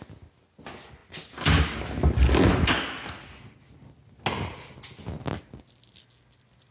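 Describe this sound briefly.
An interior door being opened and closed, with handling noise.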